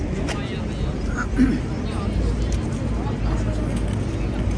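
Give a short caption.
Indistinct voices of a crowd over a steady traffic rumble.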